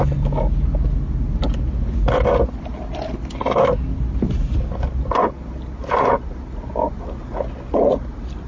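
Slurping through straws from thick, creamy drinks: a string of about eight short, separate slurps, some a second or more apart.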